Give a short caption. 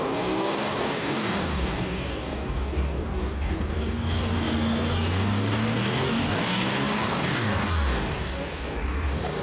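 Single-turbo HEMI V8 drag engine with a blow-through carburetor, running under full load on a hub dyno at high boost (45 psi on the wastegates). The revs rise and fall several times, and it taps the 8,600 rpm rev limiter.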